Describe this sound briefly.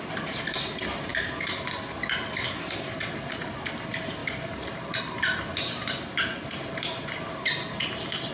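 Baby monkey suckling milk from a feeding bottle.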